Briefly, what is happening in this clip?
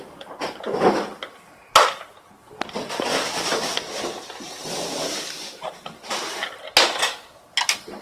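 Plastic snap-fit clips of a Philips airfryer's knob-side trim panel being pried off by hand.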